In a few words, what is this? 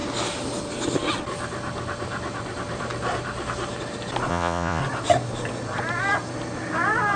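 puppy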